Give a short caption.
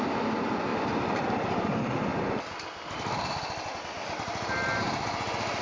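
Motorcycle riding through city traffic: a steady rush of wind and engine noise.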